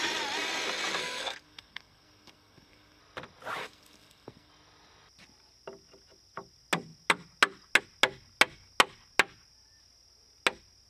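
Power drill with a long bit boring through a timber-frame joint, whining under load and stopping about a second in. Then a hammer drives a wooden peg into the drilled joint with about ten sharp blows, roughly three a second, and one more blow near the end.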